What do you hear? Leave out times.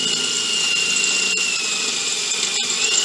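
Power drill running steadily as it bores a screw hole through a metal mounting plate.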